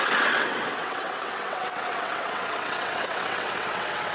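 Engine of a 604E wheel tractor running steadily while pulling a three-row corn seed planter through the field, a little louder in the first second.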